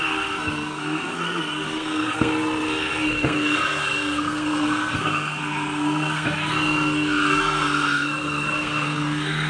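Royal commercial upright vacuum cleaner running on carpet, with a steady high motor whine. Its rushing sound swells and fades as it is pushed and pulled, and there are a few scattered clicks.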